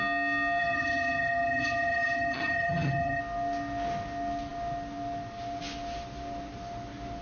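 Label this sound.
singing bowl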